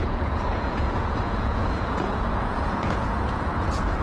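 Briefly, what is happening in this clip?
Sharp knocks and slaps of sneakers and hands striking brick walls and concrete ledges during parkour wall runs, vaults and flips: several separate impacts at irregular spacing, over a steady low rumble.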